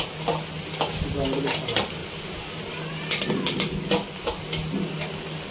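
Scattered clicks and taps as red lentils and spices are added by hand to chopped vegetables in an aluminium pot, the hand and a small plastic cup knocking against the pot, with a cluster of quick taps about three seconds in. A steady low hum runs underneath.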